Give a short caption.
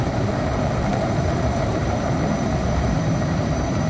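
Helicopter engine and rotor running steadily, heard from on board in the cabin: a loud, even drone with low rumble and no change in pitch.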